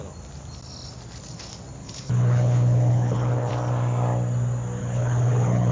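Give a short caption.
Insects chirring steadily and high in the background.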